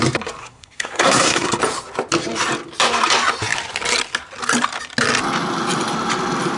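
Metal fidget spinners, tins and cardboard boxes handled and set down on a table: clattering, clicking and knocking. From about five seconds in, a steady, even noise.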